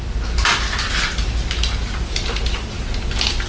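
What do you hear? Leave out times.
A hand wire stripper clicking and snipping on thin trailer-harness wires.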